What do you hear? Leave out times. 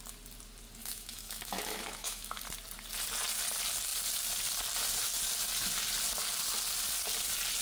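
Tortilla pieces frying in oil in a nonstick pan.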